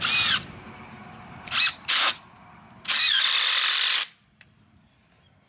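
Cordless drill driving a screw through a white ash rail pole into a stake: four short bursts of the motor's whine, the last and longest lasting about a second.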